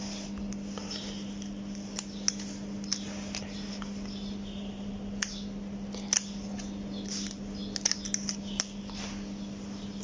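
Small irregular clicks and scratches of steel tweezers working at the tape and connector strip along the edge of a lithium-ion phone battery, over a steady low hum.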